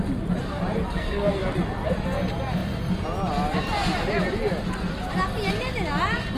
Mumbai, Dadar Central, Taxis station
India, Mumbai, Railway station, binaural